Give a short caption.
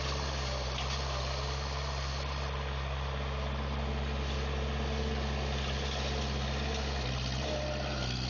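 Heavy vehicle engine running at a steady speed.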